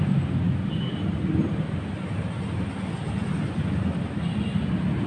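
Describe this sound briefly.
A steady low mechanical drone, like an engine running, over a constant hiss, with a few faint short high-pitched tones now and then.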